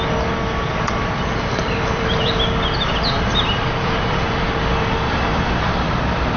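Distant steam locomotive, the Peppercorn A1 Pacific 60163 Tornado running light engine, approaching as a low steady rumble that slowly grows louder. Birds chirp briefly about two and a half seconds in, and a sharp click comes about a second in.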